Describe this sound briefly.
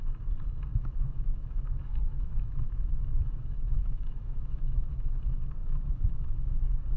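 Bicycle tyres rolling over a loose gravel track, under a steady low rumble of wind buffeting a helmet-mounted camera's microphone, with small scattered ticks of grit.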